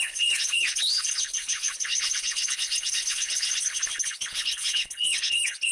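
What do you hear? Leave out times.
Mangrove whistler (kancilan bakau) singing as a lure call.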